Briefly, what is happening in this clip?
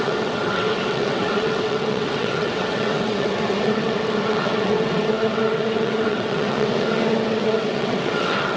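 Airbus A321 airliner's turbofan engines running at low thrust as it taxis slowly: a steady drone with a held whine over it.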